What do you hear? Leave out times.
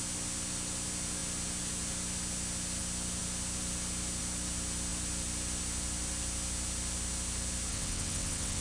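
Steady electrical hum with an even hiss, unchanging throughout, and no other sound.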